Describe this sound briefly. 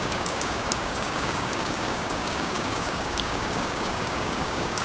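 Steady rain: an even hiss with scattered sharp ticks of single drops striking.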